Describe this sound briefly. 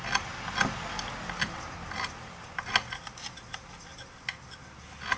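Small metal hand tools, tweezers and a screwdriver, clicking and tapping against a disassembled smartphone's frame and circuit board as a string of sharp, irregular ticks.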